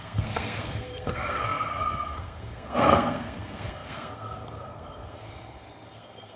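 A person breathing in bed, with a few soft breaths and one short, louder breath through the nose about three seconds in.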